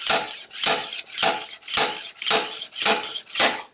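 Slide hammer clanking in a steady rhythm, seven sharp metal-on-metal strikes about two a second, as it pulls an old rear main crankshaft seal out of an Isuzu 4BD1T diesel by a screw driven into the seal.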